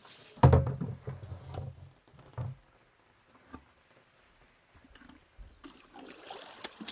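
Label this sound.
pouring water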